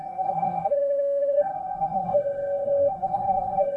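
Railway level-crossing warning alarm sounding a two-tone hi-lo signal, switching between a lower and a higher tone about every three-quarters of a second. Under it runs the low rumble of a diesel locomotive's engine, which grows stronger about two seconds in.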